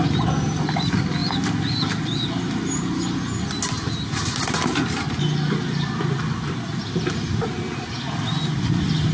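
Pigeon taking off in a burst of wing flaps about three and a half seconds in, over a steady low hum.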